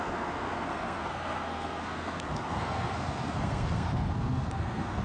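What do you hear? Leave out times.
Steady engine rumble and traffic noise.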